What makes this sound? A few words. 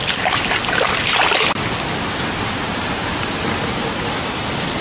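footsteps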